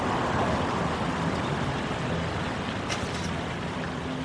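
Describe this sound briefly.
City street traffic at an intersection.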